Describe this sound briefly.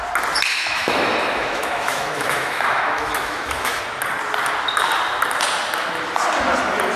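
Table tennis ball clicking off bats and the table in quick, irregular strings of rallies, with pauses between points.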